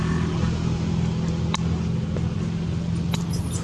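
Steady low motor hum, with a few sharp clicks and a brief run of very high squeaks a little after three seconds in.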